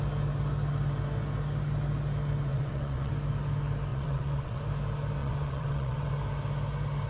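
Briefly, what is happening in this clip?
New Holland TC56 combine harvester's diesel engine running steadily under load while harvesting wheat, a constant drone.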